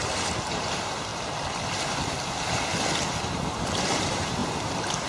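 Strong, gusty wind buffeting the microphone over the rush of waves on a choppy lake, a steady noise with no distinct events.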